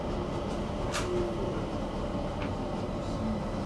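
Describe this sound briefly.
Stockholm metro (tunnelbana) train running, a steady rumble of the ride heard from inside the car.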